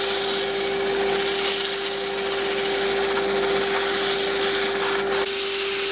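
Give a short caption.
Wood lathe running with a steady motor hum while sandpaper held against the spinning wooden workpiece gives a loud, steady hiss.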